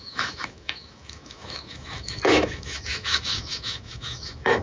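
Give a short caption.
A large knife chopping and cutting raw lamb ribs on a round metal tray.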